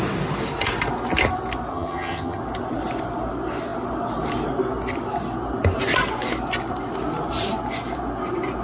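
A silicone spatula mixing chili powder into raw chicken pieces in a plastic bowl: soft scraping and squishing, with a few sharp taps, the loudest about five and a half seconds in.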